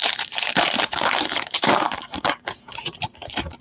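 Foil wrapper of a 2021 Bowman baseball card pack crinkling and tearing as it is pulled open by hand, in a run of irregular crackles that thin out and stop shortly before the end.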